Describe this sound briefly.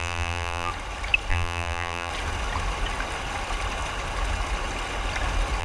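A shallow river rushing over rocks: a steady wash of running water, with scattered small splashes and plops.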